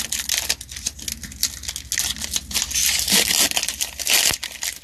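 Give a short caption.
Foil wrapper of a Pokémon trading card booster pack crinkling and tearing as it is ripped open by hand.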